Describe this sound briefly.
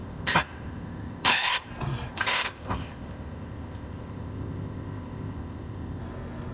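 Scattered clicks and metallic clinks of hand tools and stiff 8-gauge stranded wire being worked inside a metal breaker panel.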